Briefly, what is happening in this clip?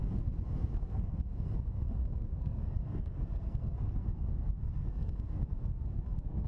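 Wind rushing over the microphone of a camera mounted on a hang glider in flight: a steady, low rumble of airflow with no breaks.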